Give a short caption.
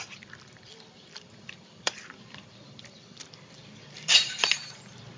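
Metal spoon clinking against a bowl while mixing sliced raw beef with egg and marinade: scattered sharp clinks.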